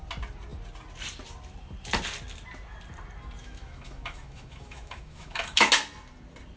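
Metal hand tools clinking and scraping on a small lawnmower engine as it is taken apart, with two sharper metallic clanks about two and five and a half seconds in.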